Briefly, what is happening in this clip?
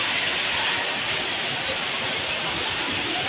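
Steady, even rushing hiss of background noise with no distinct events.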